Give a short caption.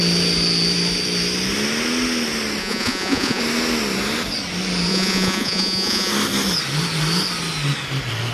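International super stock pulling tractor's turbocharged diesel engine at full throttle under load, its pitch wavering up and down with a high whine on top.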